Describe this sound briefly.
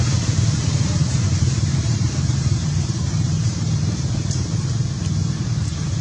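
A steady low rumble with a constant high hiss above it, unchanging throughout.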